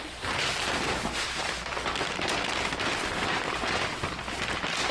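Gift wrapping crinkling and rustling as it is handled and pulled apart, a dense run of quick crackles.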